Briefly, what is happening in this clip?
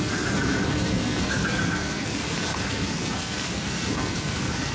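Steady rain falling.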